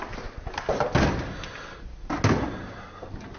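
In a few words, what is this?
knocks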